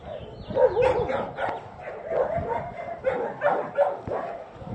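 Dogs barking and yipping: a quick run of short, high-pitched barks, several a second.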